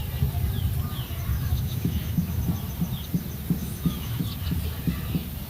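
Low, uneven thumping rumble with faint short falling bird chirps above it, and a rapid high ticking trill of about six notes a second from roughly a half to three and a half seconds in.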